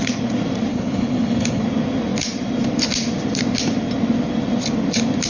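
Irregular small, sharp clicks, about ten of them, from a 1:3.5-scale miniature Mauser 98k carbine as it is handled and turned in gloved hands. They sound over a steady low hum.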